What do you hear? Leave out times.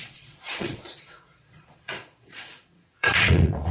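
Pool shot on a billiard table.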